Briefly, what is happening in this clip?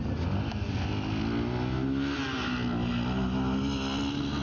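ATV engine revving under load as it climbs a steep sand hill.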